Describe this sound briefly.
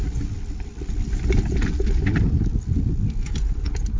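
Mountain bike rolling along a dirt and rocky singletrack: a low rumble from the tyres, with clicks and rattles from the bike over rocks.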